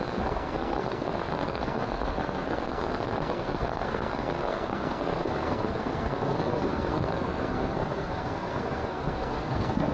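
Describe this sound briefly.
Heavy rain falling steadily on wet paving, puddles and roofs: a dense, even patter of drops.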